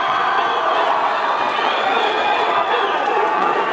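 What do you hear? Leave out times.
Arena crowd cheering and shouting after a knockout, many voices overlapping at once.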